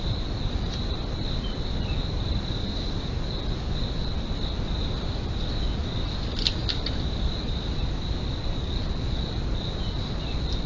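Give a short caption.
Crickets trilling in a steady high tone over a low background hiss.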